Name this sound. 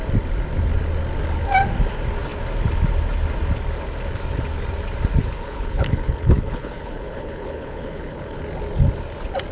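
vehicle ride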